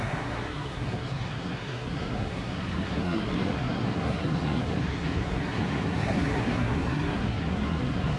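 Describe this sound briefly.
Automatic tunnel car wash heard from inside the car's cabin: a steady rush of water spray and wash machinery on the body and glass.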